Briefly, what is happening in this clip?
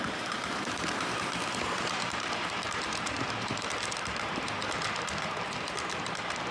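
Model train of coal hopper wagons rolling past close by, the wheels clicking rapidly over the rail joints with a steady rolling hiss.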